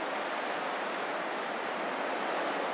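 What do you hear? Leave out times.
Ocean surf as a steady, even rushing noise that swells only slightly in loudness, with no single wave breaking out from it.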